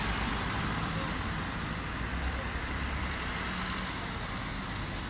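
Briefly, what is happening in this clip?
Road traffic.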